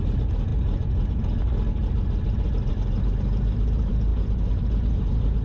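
Steady low drone of a Cessna 310's twin piston engines at low power, heard in the cockpit while the plane rolls out and turns off the runway after landing. A single short click sounds just after the start.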